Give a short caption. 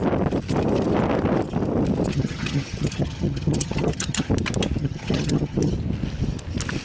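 Mountain bike ridden over sandstone slickrock, wind rushing over the camera microphone.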